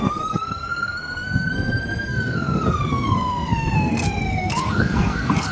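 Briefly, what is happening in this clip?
Police escort siren.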